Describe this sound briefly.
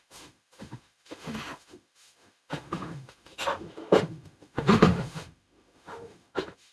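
Irregular knocks and clatters of hollow bamboo poles being handled and set down, with some rustling and rubbing in between.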